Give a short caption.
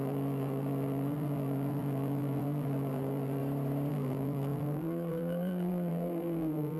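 Car engine held at high, steady revs during a burnout, its rear wheels spinning.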